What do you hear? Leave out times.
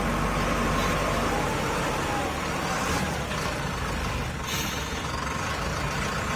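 SZM 932B wheel loader working at low speed, its diesel engine running with a steady low hum, with a few short sharp clanks scattered through.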